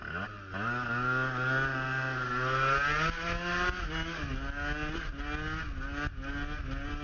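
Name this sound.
scooter engine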